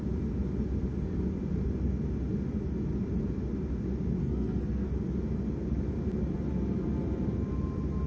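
Steady low rumble of an airliner's cabin as the jet taxis on the ground.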